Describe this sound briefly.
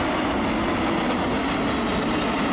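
Airbus A380's four Rolls-Royce Trent 900 turbofans passing low overhead: a loud, steady jet roar.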